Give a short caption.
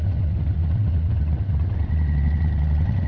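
Harley-Davidson V-twin motorcycle engines running steadily at riding speed, a loud, even low rumble with road noise over it.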